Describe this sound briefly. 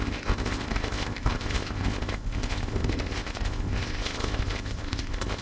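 2023 Fezzari Timp Peak electric mountain bike riding fast down a dry, rocky dirt trail: a steady crunching and rattling from tyres on dirt and stones and the bike clattering over bumps, with wind rumbling on the action camera's microphone.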